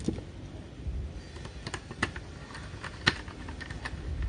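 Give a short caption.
Irregular small clicks and taps of a screwdriver and screw against the plastic handle housing of a hair straightener as it is screwed back together, over low handling rustle.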